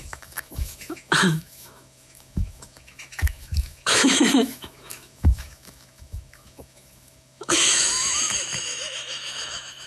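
Pomeranian playing with a treat on a couch, thumping softly as it rolls and nudges the treat. Its short snorting and grunting breath sounds come now and then, the loudest about four seconds in, and a longer hissy breath follows near the end.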